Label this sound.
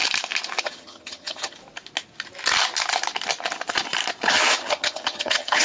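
foil wrapper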